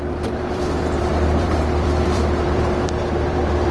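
Steady hum of a Chichibu Railway 5000 series electric train standing still, heard from inside at the front: a deep drone with a constant higher tone from its onboard equipment, and a few faint ticks. It fades in over the first second or so.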